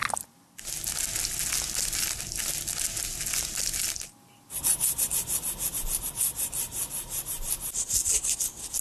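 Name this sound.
wiping, running water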